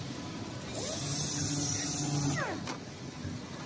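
Belino brush sanding machine running steadily as wooden cabinet door panels pass through on its conveyor, with a low hum and a few short squeaking glides. It is louder from about a second in until two and a half seconds in.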